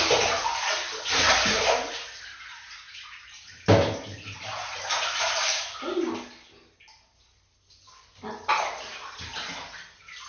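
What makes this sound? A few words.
bathwater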